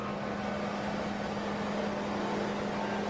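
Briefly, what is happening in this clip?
Car driving slowly through town streets: steady road and engine noise with a constant low hum.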